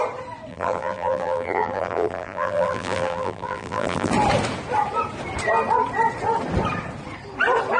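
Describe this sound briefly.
Several dogs barking and yelping, a continuous chorus of short barks.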